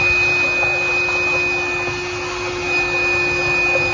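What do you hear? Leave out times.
Shop vacuum running with a steady whine while its hose scrapes over and sucks up grass and debris in the base pan of a package heat pump cabinet.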